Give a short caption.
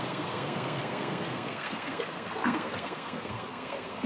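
Mountain stream water running over rocks: a steady rushing noise.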